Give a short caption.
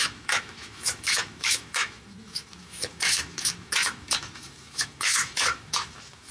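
Deck of oracle cards being hand-shuffled.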